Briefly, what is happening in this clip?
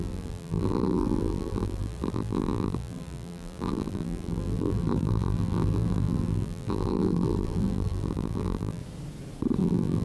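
Domestic cat purring, slowed down so it sounds deeper.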